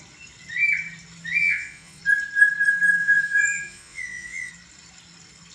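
Caged poksay (laughingthrush) singing loud clear whistles. Two short notes come in the first two seconds, then one long steady whistle of about a second and a half, then a few softer short notes.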